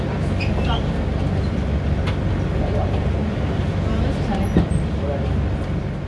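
Vallvidrera funicular car running, a steady low rumble, with a short knock about five seconds in.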